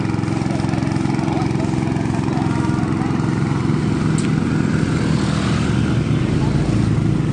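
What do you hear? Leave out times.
Small petrol-engine portable water pump running steadily, pumping water through hoses to wash mud off the road.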